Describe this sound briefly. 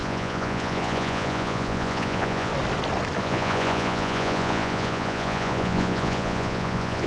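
Sea waves and wind making a steady rush.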